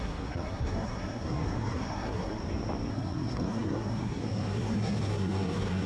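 Steady low rumbling noise with no firework bursts in it.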